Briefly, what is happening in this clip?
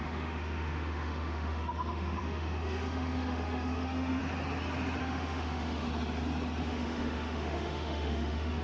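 Heavy diesel truck and bus engines running steadily as they climb a steep hairpin bend.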